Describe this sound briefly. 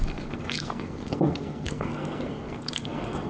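Close-miked chewing and biting of soft, saucy spicy tteokbokki and boneless chicken feet, with wet squishy mouth clicks.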